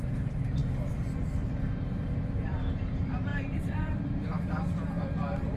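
Interior of a VDL SB200 single-deck bus on the move: the diesel engine and drivetrain run steadily under the saloon floor, the engine note shifting and rising slightly in the second half. Faint voices talk over it.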